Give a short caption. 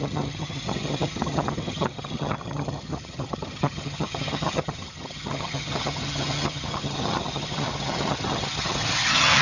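ATV engine running at low speed through a shallow puddle, with crackling splashes from the tyres.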